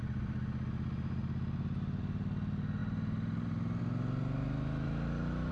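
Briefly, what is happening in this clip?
Motorcycle engine running while riding.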